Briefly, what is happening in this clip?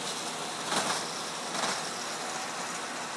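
Vehicle engine running steadily, heard from inside its cab in a hay field.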